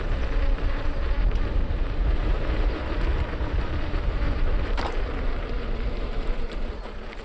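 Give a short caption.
Begode Hero electric unicycle riding on asphalt: a low tyre-and-wind rumble with the hub motor's whine rising and falling in pitch as the speed changes.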